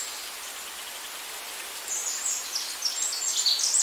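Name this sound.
bird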